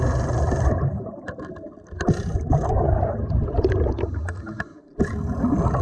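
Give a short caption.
Pneumatic ratchet fed from a scuba regulator's hose, run underwater in long bursts on the trigger to drive a bolt tight, its exhaust air bubbling out around the tool.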